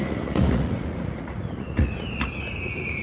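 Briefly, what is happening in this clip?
Aerial fireworks display: shells bursting in rapid clusters of sharp bangs and crackles.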